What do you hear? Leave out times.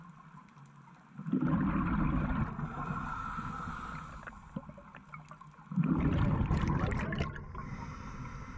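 Scuba diver breathing through a regulator, heard underwater.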